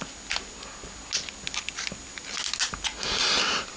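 Clear plastic packaging crinkling and a few sharp clicks as small white plastic charger parts, an AC adapter and its three-pin plug, are handled, with a longer spell of crinkling near the end.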